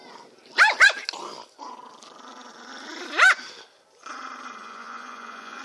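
Small Chihuahua-type dog growling steadily as it snaps at its own hindquarters, breaking into two quick sharp barks about a second in and one more around the middle.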